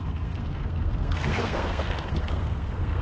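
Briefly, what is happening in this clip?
Current of a muddy, flooded river rushing past the bank, a steady noise.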